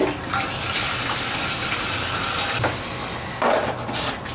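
Gasoline pouring from a plastic gas can's flexible spout into a Suzuki DRZ-125L's freshly drained fuel tank, a steady liquid hiss that stops about three seconds in. A few sharp knocks follow near the end.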